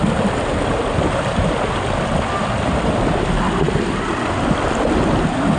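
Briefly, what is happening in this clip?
Shallow, rocky stream rushing and splashing over boulders close by, a steady rush of water.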